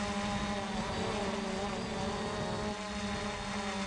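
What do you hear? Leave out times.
Multirotor drone's motors and propellers whining steadily, heard from the drone itself, the pitch wavering slightly as the throttle changes.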